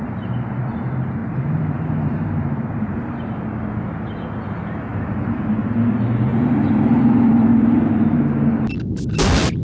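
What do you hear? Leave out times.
Outdoor ambience.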